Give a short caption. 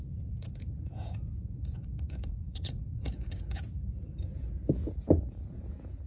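Small screwdriver tip clicking and scraping on the steel parts of a Lokka automatic locker inside a differential carrier: a scatter of sharp metal ticks.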